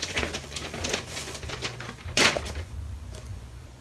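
Sheet of paper rustling as it is unfolded, in a run of short rustles with one louder rustle about two and a half seconds in.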